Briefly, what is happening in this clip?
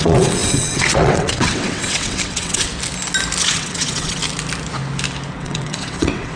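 Steel L-type socket wrenches clinking and knocking together as they are handled.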